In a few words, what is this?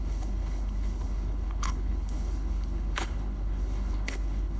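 slime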